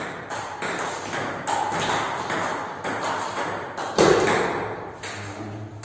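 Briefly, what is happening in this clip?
Table tennis rally: the plastic ball clicks off the rackets and bounces on the table in quick alternation.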